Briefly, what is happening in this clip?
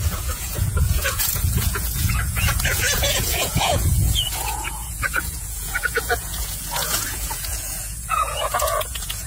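A chicken squawking repeatedly as it is chased down and grabbed by hand. Rustling and thuds of someone running through grass come first.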